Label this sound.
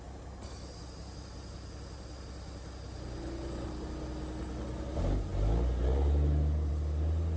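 truck engine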